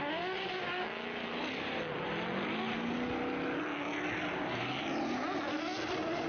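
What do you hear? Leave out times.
Drift cars' engines revving up and falling back again and again, several at once, with tyre squeal as the cars slide around the track.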